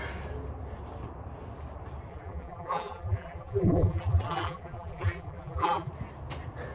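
A man breathing hard in several short, forceful breaths between sets of a workout, with one heavy thud about four seconds in.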